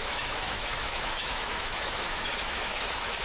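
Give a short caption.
Steady rushing of a shallow rocky stream, with birds chirping over it.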